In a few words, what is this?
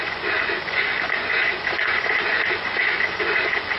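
footsteps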